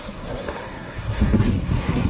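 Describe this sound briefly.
Mountain bike ridden over a rough trail: a steady rumble of tyres and wind.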